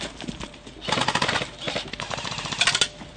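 Airsoft electric rifles firing on full auto: a burst of rapid clicking shots about half a second in, then a short burst near the end.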